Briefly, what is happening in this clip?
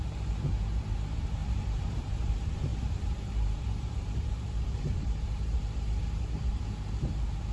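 Road noise inside a moving car on a rain-wet road: a steady low rumble of engine and tyres under tyre hiss.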